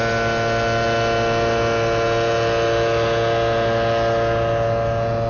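Large commercial debris blower running at a steady speed: a loud, even whine of several held tones over a rush of air, easing slightly near the end.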